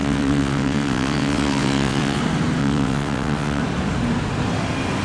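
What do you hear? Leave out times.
Lamborghini Huracán's V10 engine running as the car drives past in traffic.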